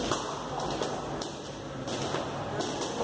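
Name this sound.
battle rope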